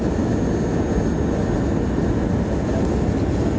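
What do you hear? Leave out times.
Steady roar of an airliner cabin during the landing approach: engine noise and rushing air heard from a window seat, with faint high whines above it.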